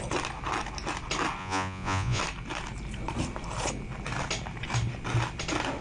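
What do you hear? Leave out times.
Close-miked eating of jelly from test tubes: dense, rapid crunching, biting and wet mouth sounds.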